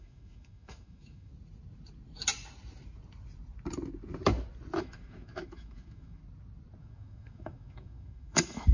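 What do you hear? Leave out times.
Scattered clicks and knocks of pliers gripping and tugging at a plastic cover stuck inside a sawn-open aluminum fuel filter housing.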